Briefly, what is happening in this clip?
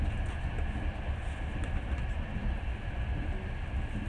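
Passenger train running, heard from inside the carriage: a steady low rumble of the wheels on the rails.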